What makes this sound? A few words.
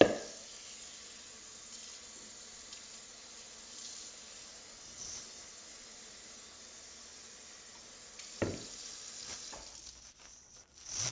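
running water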